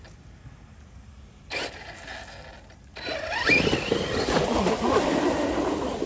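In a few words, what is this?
RC car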